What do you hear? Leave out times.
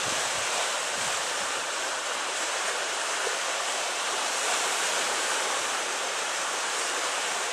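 Sea waves washing steadily against the shore, a continuous hiss of surf.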